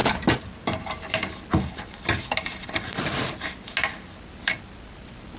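Light, irregular clicks and taps of hands handling a model fire engine's hose reel and small aluminium hose nozzle, with a brief soft rustle midway; the clicks die away about a second before the end.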